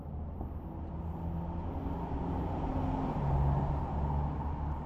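Engine rumble of a motor vehicle going by, swelling to its loudest about halfway through with a slight fall in pitch.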